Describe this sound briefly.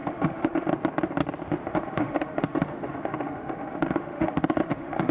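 Aerial firework shells bursting in quick succession.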